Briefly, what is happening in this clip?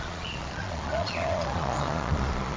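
Birds calling in a garden.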